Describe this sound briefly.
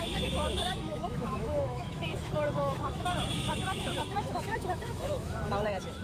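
People chattering over a steady low rumble of vehicle traffic.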